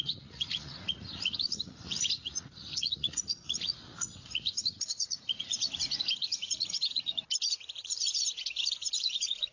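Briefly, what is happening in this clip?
European goldfinch singing: a fast, unbroken twittering of high chirps and trills.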